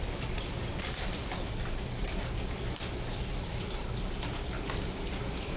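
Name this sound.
room noise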